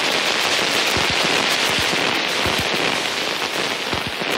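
Closing textural passage of an experimental free-jazz track: a hissing, rain-like noise with scattered small clicks and crackles, fading steadily down.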